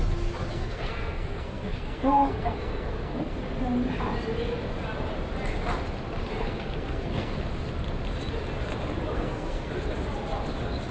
London Heathrow airport, Terminal 5, waiting for departure, walking around
(Sony D50, OKM2)